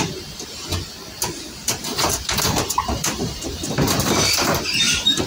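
A caged parakeet scrabbling about on the wire mesh, its claws and beak making irregular clicks and scratchy taps that grow busier in the second half, with a few short, soft chirps.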